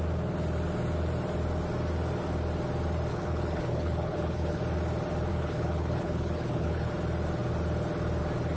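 Petrol engine of a road-cleaning machine running steadily and loudly up close, with a regular low throb about two to three times a second and a steady whine over it.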